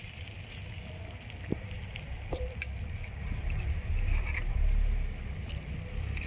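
Soya chunk gravy simmering in a tiny clay pot as ground masala paste is stirred in: a steady sizzling, bubbling hiss with small squishes and spoon clicks.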